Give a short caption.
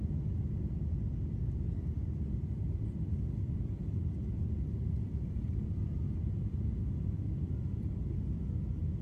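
Cabin noise of a jet airliner descending on approach with flaps extended: a steady low rumble of engines and airflow, heard from a window seat over the wing, with a faint thin steady tone above it.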